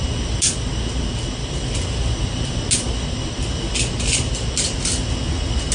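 Light, sharp clicks and taps of small metal and plastic rod fittings (clamps, swivel snaps, holders) being handled and set down, about eight in all, the last pair near the end, over a steady low hum.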